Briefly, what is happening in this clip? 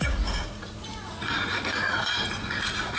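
A metal knife cutting through the crisp crust of a baked puff-pastry pie, crunching and scraping against the baking dish, with a few sharp clicks of metal on the dish.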